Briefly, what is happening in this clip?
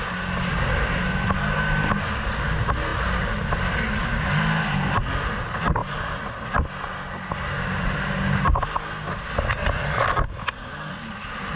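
Jet ski engine running steadily at cruising speed, with water rushing and spraying off the hull. Several sharp knocks come as the hull hits the chop.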